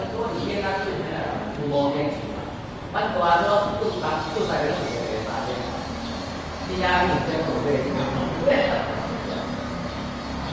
In the square, in the temple
Zoom H2n MS+XY
Penghu County, Baisha Township